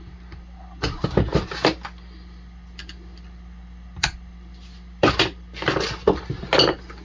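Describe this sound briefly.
Hand tools clinking and tapping against a Homelite XL-76 chainsaw during a teardown.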